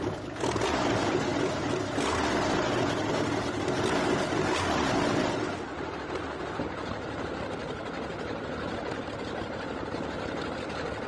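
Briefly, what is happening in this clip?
Brutus BMW's 46-litre V12 aircraft engine running loud.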